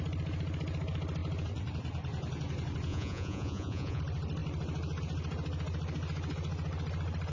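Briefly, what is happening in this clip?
Fishing boat's engine running steadily as the boat moves through the water, loud and even.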